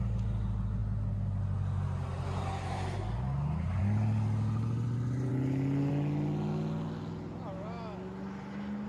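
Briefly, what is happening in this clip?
Ford 5.4L Triton V8 running through a Carven R-Series muffler and 5-inch tip.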